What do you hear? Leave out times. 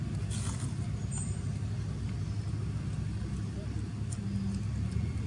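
Steady low background rumble, like traffic or wind noise, with a few faint ticks and clicks over it.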